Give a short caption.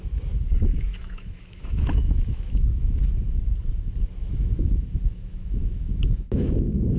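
Wind buffeting the microphone, a loud, low, uneven rumble, with a few brief clicks.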